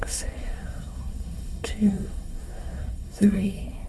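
A soft whispering female voice with a few short, breathy voice sounds. Beneath it runs a steady low starship engine-rumble ambience.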